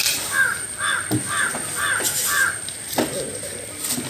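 A bird calling five times in quick succession, about two calls a second, beginning about half a second in. A few short knocks and rustles sound alongside.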